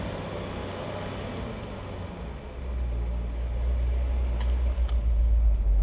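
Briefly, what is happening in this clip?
2009 Corvette ZR1's LS9 supercharged 6.2-litre V8 starting: a brief crank.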